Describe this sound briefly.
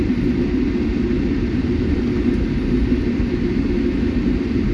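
Cabin noise inside a Boeing 787-8 airliner: a steady low rumble of the engines and airflow.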